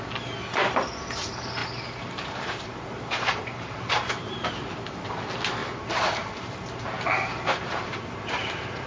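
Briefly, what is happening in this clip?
Irregular knocks, clicks and clatter of removed tractor floor panels and parts being handled and set down.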